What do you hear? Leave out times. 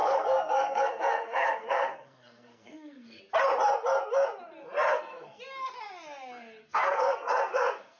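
Dogs barking and yapping at each other in several quick runs, with falling whining cries between them.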